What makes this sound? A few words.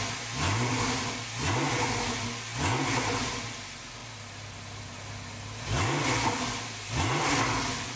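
car engine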